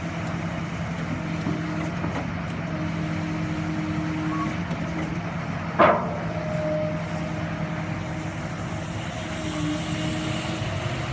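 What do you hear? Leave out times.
Kobelco SK350 tracked excavator's diesel engine running steadily under hydraulic load while its Movax sheet-piling attachment handles a steel sheet pile.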